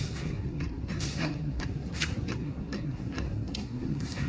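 A person chewing crunchy raw vegetables close to the microphone, an irregular run of crisp crunches: green papaya salad and raw radish.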